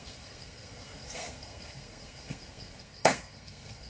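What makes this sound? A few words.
wood chopping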